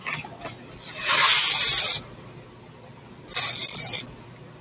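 Paper rustling as a book's pages are handled and pressed flat, in two hissing bursts: one of about a second near the middle and a shorter one near the end, with a few light clicks at the start.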